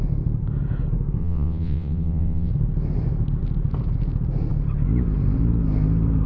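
Motorcycle engine idling with a steady low rumble; about five seconds in, a steadier pitched engine hum joins it.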